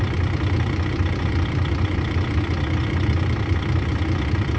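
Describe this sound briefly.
Mercedes-Benz O-400RSD coach's diesel engine idling steadily.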